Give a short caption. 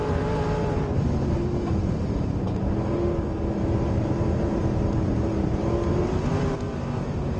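B-Mod dirt track race car's V8 engine heard from inside the cockpit at racing speed, its pitch rising and falling several times as the car laps the track, with a steady rush of noise underneath.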